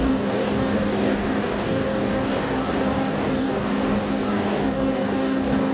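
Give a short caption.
Steady low hum of idling coaches standing at the kerb, with faint voices of people nearby.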